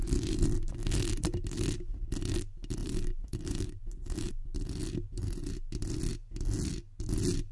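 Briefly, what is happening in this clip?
Long nails and fingertips scratching and rubbing directly on the bare metal mesh grille of a desktop microphone, a loud, close, bassy scratching.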